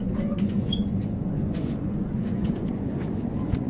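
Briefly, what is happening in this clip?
Steady hum and rumble of an LHB passenger coach running, heard onboard.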